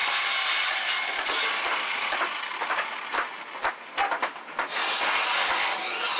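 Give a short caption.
Handheld electric circular saw cutting through timber planks, in two long cuts.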